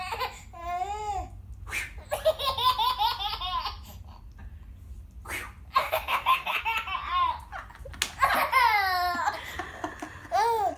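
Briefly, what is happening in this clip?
A baby belly-laughing in repeated bouts of quick, high-pitched laughter, with short pauses between them.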